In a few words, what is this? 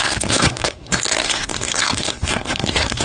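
card pack wrapper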